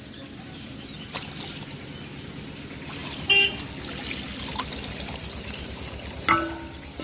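Water sloshing and trickling as shing (stinging catfish) fry are scooped from a holding tank and poured between plastic bowls, over a low rhythmic hum. Two short, loud horn toots cut in about three and a half and six and a half seconds in.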